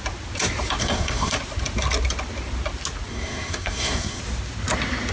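A few faint, scattered metallic clicks from a T-handle hex key working a clamping screw in an aluminium block, tightening it around a rotary tool's handpiece.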